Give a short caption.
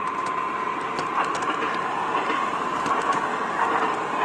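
Model subway train pulling out of a station.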